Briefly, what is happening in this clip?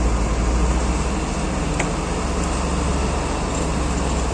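Heavy trucks' diesel engines running as they drive off the ferry across the port yard, a steady low rumble with no pauses.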